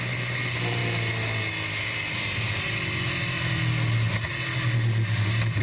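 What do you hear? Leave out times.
1965 BTM Cheetah roadster's Chevrolet small-block V8 at racing speed, heard from the open cockpit.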